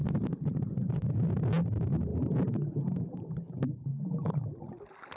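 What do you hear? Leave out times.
Water and air bubbles churning, heard through a microphone held underwater in a swimming pool.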